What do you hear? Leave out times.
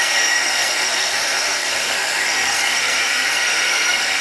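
Handheld heat gun running steadily. Its air rushes evenly under a high, steady motor whine.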